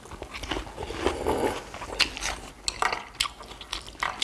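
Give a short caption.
Close-miked eating sounds of several people chewing sundae (Korean blood sausage) and boiled meats.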